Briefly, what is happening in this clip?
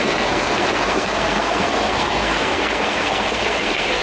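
Steady rush of running water.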